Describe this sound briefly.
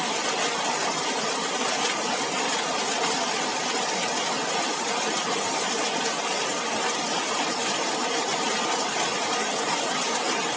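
Heavy rain falling steadily on a zinc roof, a dense, even patter that does not let up.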